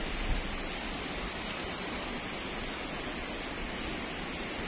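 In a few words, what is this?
insects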